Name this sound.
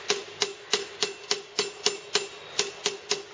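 hammer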